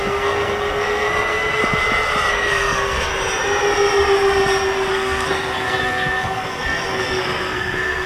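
Twin electric motors and propellers of a 63-inch Motion RC P-38 Lightning model plane in flight: a steady whine that rises a little in pitch and is loudest about three and a half seconds in as the plane passes, then eases off slightly.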